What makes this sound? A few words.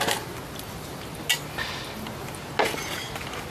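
running water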